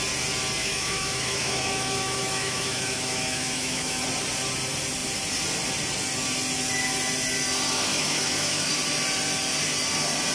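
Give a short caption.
Woodworking production-line machinery, the tenoning machines among it, running steadily: a constant mix of motor hum and whine at several pitches over a high hiss.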